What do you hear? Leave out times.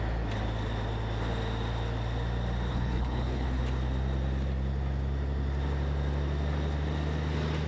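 Peterbilt 362 cabover's Caterpillar diesel engine running steadily under way, with the engine pitch shifting a few times as it goes.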